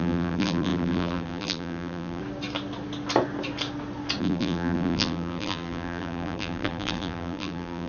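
Close-miked chewing of a mouthful of fried rice, with many sharp, irregular wet mouth clicks and smacks, and fingers mixing rice with curry gravy on a plate, over a faint steady hum.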